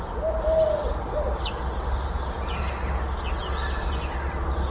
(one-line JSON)
{"title": "Harp Meadow Lane Colchester - Garden Birds at Home, Christmas Day.", "date": "2018-12-25 11:00:00", "description": "Recorded using Mixpre6 and USI Pro, Blue-tits and Sparrows, maybe a robin or two that seem to gravitate towards a certain bush in the garden. I clipped the microphones onto the bush, and tried to capture not only their calls but also their wingbeats.", "latitude": "51.88", "longitude": "0.88", "altitude": "34", "timezone": "GMT+1"}